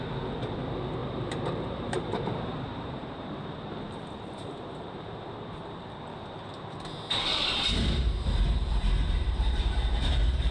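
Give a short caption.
1985 Chevy C10 pickup engine running steadily after a new starter and flywheel have been fitted, sounding pretty good.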